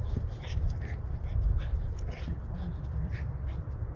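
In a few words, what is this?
dog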